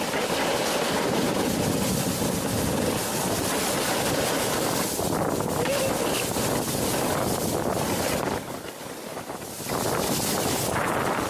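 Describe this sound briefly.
Sled sliding fast down a packed-snow run: a continuous scraping hiss of the sled on snow, mixed with wind buffeting the microphone.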